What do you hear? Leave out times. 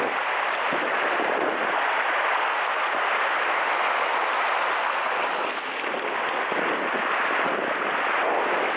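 Rough sea surf washing and breaking over shore rocks in a strong wind: a steady rushing hiss.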